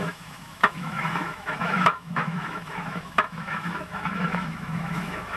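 Raw goat meat sizzling as it goes into hot oil and fried onions in a large aluminium cooking pot, stirred with a long metal ladle that knocks sharply against the pot three times.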